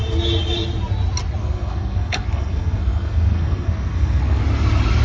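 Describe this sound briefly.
Steady low rumble of street traffic.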